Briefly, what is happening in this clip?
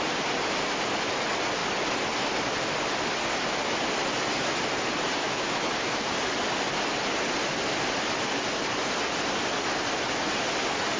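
Loud, steady rush of big whitewater rapids, an unbroken roar of churning river water with no let-up.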